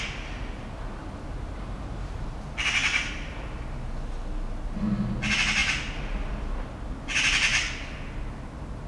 Berlin Bürknerstr., backyard window - magpies chatting
a bunch of young magpies make a fuss in the trees.
friendly late summer friday afternoon
(PCM D50)
Berlin, Germany, 18 September 2012, ~17:00